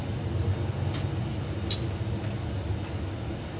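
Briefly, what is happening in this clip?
Someone eating with chopsticks: about half a dozen short, sharp clicks of chopsticks and mouth noises spread through, over a steady low hum.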